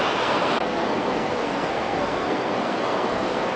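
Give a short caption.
Rushing floodwater.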